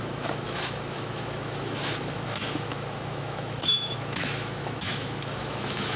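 A knife chopping into the trunk of a sapling: several sharp whacks at uneven intervals, with leaves and branches rustling between them.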